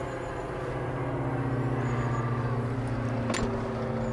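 Electric power tailgate motor of a Mercedes-AMG GLC63 whirring steadily as the tailgate closes under power, with one sharp click nearly three and a half seconds in.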